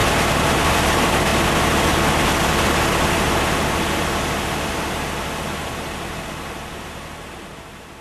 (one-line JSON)
{"title": "Vytauto pr., Kaunas, Lithuania - Large noisy device", "date": "2021-05-06 09:08:00", "description": "A close-up recording of some kind of large air pump (or maybe generator, or other kind) device. Recorded with ZOOM H5.", "latitude": "54.89", "longitude": "23.93", "altitude": "30", "timezone": "Europe/Vilnius"}